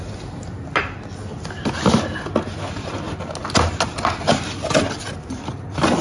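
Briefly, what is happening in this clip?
Unboxing handling noise: a small cardboard box scraping and rustling as its flaps are opened, with a scattering of light knocks on the laminate floor.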